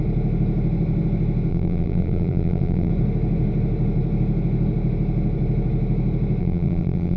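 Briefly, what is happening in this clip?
A race car's engine idling steadily and loudly, heard from a camera mounted inside the car while it sits stationary.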